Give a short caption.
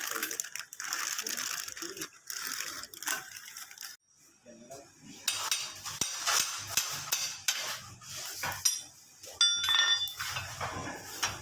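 Steel hand tools working a Mitsubishi L300 gear-shift housing: a run of metal clicks, knocks and scrapes with a few short ringing clinks. A hammer and flat bar are driving out the shift shaft together with its crushed bushing.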